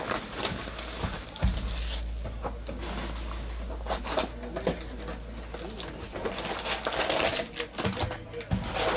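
Plastic shrink wrap crinkling and tearing as a sealed trading-card box is unwrapped, then the cardboard lid opened and foil card packs rustling as they are pulled out. The crackling is busiest near the end.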